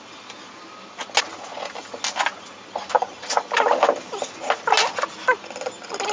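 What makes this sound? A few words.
wood handling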